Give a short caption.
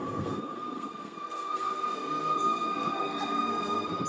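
Steam locomotive approaching slowly.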